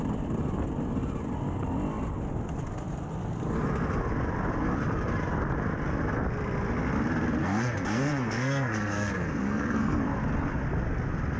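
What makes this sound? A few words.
dirt bike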